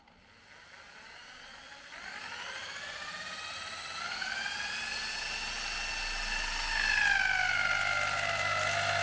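Corded Makita electric drill spinning a car alternator by its pulley nut for a bench charging test: a motor whine that starts slowly and rises in pitch and loudness over the first few seconds as the drill speeds up, dips briefly about seven seconds in, then climbs again.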